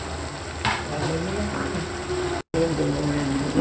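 A pot of sour fish soup simmering on the stove, a steady hiss, with a short scrape about a second in as chopped herbs are pushed off a knife into the pot. A faint voice murmurs underneath, and the sound drops out for an instant a little past the middle.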